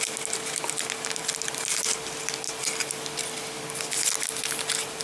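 Small clear plastic parts bag crinkling and crackling in the fingers in short irregular bursts, over a faint steady hum.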